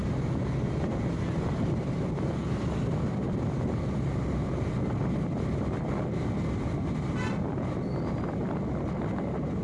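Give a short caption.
Motorbike engine running steadily while riding, with wind and road noise.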